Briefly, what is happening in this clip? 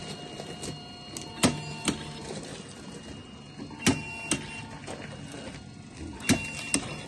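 Automatic bag labeller with a ribbon print head running: a steady motor whine.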